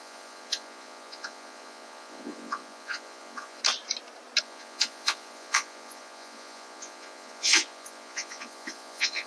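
Tiny Torx T10 screws being backed out of a plastic wiring cover on an e-bike frame with a hand screwdriver: scattered small sharp clicks and ticks of the driver and screws, the loudest about four seconds in, and a short scrape near the end.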